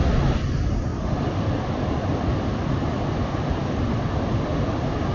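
Large waterfall's falling water, a steady rushing noise that dips slightly in level about half a second in.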